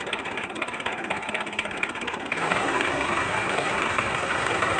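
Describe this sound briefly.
A motor running steadily under load with a fast pulsing beat.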